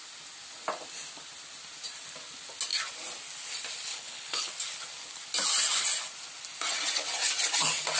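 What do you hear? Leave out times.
Steel spoon stirring and scraping egg fry (scrambled eggs with onions) around a nonstick frying pan, over a steady sizzle of frying; the dish is just about cooked.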